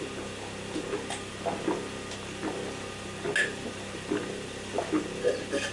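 Soft gulping as two men down beer from glass tankards: faint swallows, at times about two a second, over a low steady hum.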